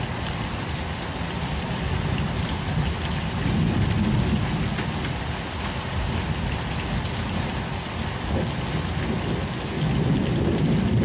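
Steady rain with low rolling thunder, the rumble swelling about three and a half seconds in and again, louder, near the end.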